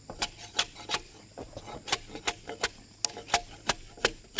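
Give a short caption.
Machete blade scraping and chopping bark off freshly felled logs, in quick runs of sharp strokes with short pauses between runs.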